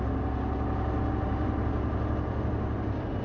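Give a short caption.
MCW Metrobus double-decker running on the road, heard from inside the passenger deck: a steady engine and driveline drone.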